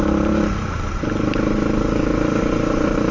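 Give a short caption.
Honda 400EX ATV's single-cylinder four-stroke engine running under steady throttle, with tyres crunching over loose gravel.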